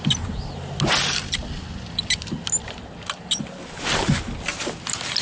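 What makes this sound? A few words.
fishing reel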